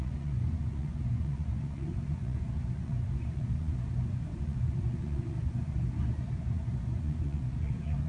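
A steady low rumble, with faint muffled voices in the background.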